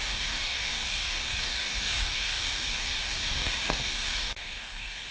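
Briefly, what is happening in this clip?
Rushing whitewater of a stream cascade, a steady full hiss.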